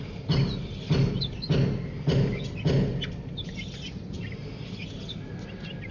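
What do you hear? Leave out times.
Young hens pecking at loose soil on a concrete floor.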